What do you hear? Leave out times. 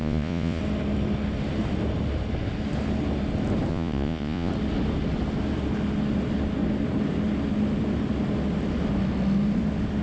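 Jet ski (personal watercraft) engine running steadily at speed, its pitch wavering a little, with wind buffeting the microphone and water spray hissing.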